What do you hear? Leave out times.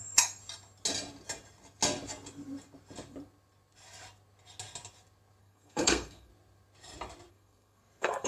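Clatter and knocks of a wire cooling rack, a glass mixing bowl and a board being handled on a cooker top while a microwaved sponge cake is turned out of the bowl onto the rack. The sound comes in short bursts with silent gaps.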